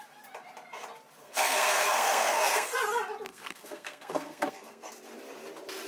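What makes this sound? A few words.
drill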